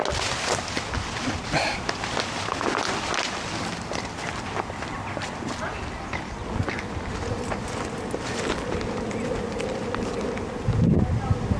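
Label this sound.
wind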